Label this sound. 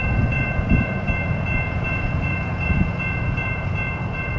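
crossing bell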